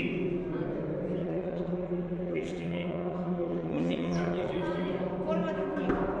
dahlwitz-hoppegarten: galopprennbahn, wetthalle - the city, the country & me: racecourse, betting hall
before and between the fifth race (bbag auktionsrennen), betting people
the city, the country & me: may 5, 2013